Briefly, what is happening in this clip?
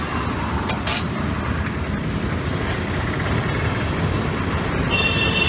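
Steady street traffic noise.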